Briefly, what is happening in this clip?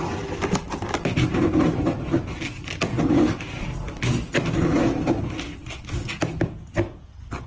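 Cat-food bags crinkling.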